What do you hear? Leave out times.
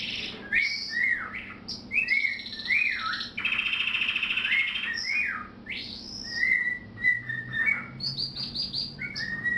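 A cockatiel and a canary whistling together in a duet. The cockatiel repeats short whistle phrases that rise and fall, while the canary breaks in with rapid trilled runs, several of them long and loud.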